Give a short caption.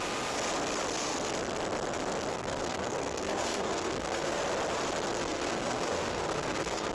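Motorcycle travelling at road speed: loud, steady wind rush on the microphone over the drone of the engine.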